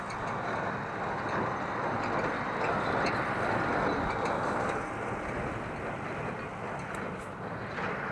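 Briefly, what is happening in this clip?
Welger AP53 conventional baler working behind a Massey Ferguson 6150 tractor, making and pushing out hay bales, with the tractor engine running.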